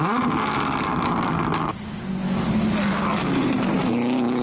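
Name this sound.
rally car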